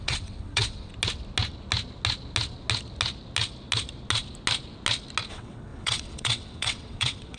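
Wooden mallet striking the back of a hatchet over and over, driving the blade down through a stick of firewood on a chopping block: a steady run of sharp knocks, about two and a half a second.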